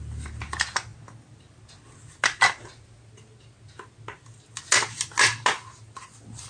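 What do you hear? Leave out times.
Clicks and metal clinks of a Prestige Svachh Clip-on stainless steel pressure cooker's lid and parts being handled.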